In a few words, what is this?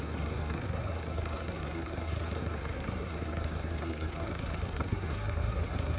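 tractor engine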